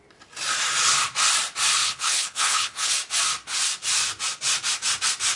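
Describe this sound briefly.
Sandpaper rubbed by hand over the wooden body of a large hand plane, sanding down dried wood filler in rapid back-and-forth strokes.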